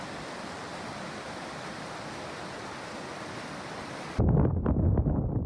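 Shallow rocky stream rushing over boulders: a steady rush of water. About four seconds in it cuts off suddenly and a louder, uneven low rumble with irregular crackles takes over.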